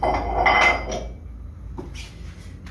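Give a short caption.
Ab wheel roller clinking and knocking as it is handled and set down on the floor.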